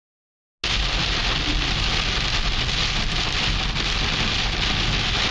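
Heavy rain falling on a car's roof and windshield, heard from inside the moving car as a loud, steady hiss. It cuts in abruptly about half a second in, after silence.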